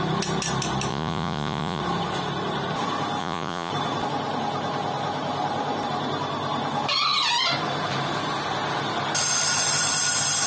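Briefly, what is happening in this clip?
Metal lathe turning a motorcycle wheel hub while the cutting tool resurfaces the inside of the brake drum: steady machine running with thin, high-pitched ringing from the cut.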